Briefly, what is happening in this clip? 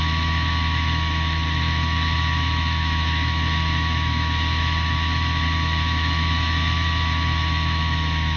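Skywalker 1900mm FPV plane's electric motor and propeller running steadily in flight, heard from the onboard camera: a constant whine that wavers slightly in pitch over a deep steady drone.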